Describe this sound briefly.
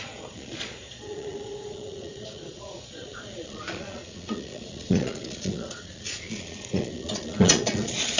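Thin pancake (blin) batter frying in a frying pan, with faint scraping clicks of a spatula working under its edge.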